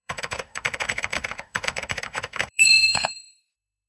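A quick run of typing clicks, keys pressed in rapid bursts for about two and a half seconds, then a single bright bell ding near the end that rings out and fades within a second.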